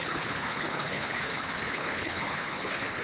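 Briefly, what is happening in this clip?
Water running steadily through an irrigation channel in the rice paddies, an even rushing with no breaks.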